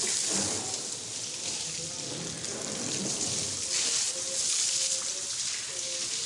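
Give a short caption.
A jet of water sprayed onto a car's windshield and bonnet during a wash: a steady hiss of spray splashing off the bodywork.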